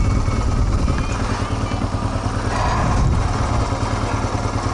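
Motorcycle engine idling with a steady low pulsing, briefly louder about three seconds in as the bike moves off.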